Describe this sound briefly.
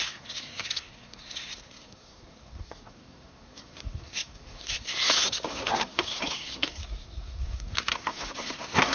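Sheets of paper rustling and crackling as they are handled, in several bouts with quiet gaps between.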